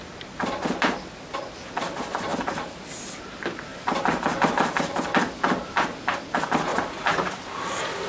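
Small taps and clicks of painting materials being handled off the paper, with a quicker run of tapping in the middle.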